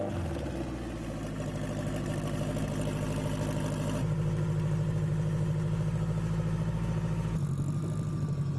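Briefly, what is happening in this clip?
Turbocharged Honda K20 four-cylinder in an AWD Civic sedan starting up.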